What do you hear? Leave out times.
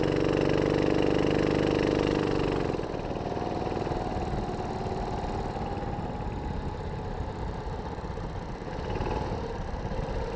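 Single-cylinder 270cc four-stroke rental kart engine heard on board while lapping.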